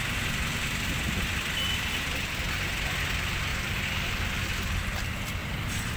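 Light truck's engine idling steadily, with a few faint clicks a little past halfway.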